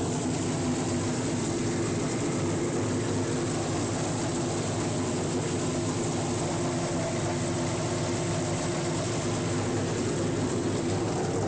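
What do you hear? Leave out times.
NASCAR Xfinity-type Toyota GR Supra race car's V8 engine idling steadily, just after being fired up for a start-up and leak check.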